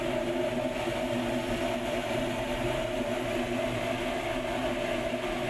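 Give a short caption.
Cremation furnace firing: a loud, steady rush of burner flame with a constant hum, unchanging throughout.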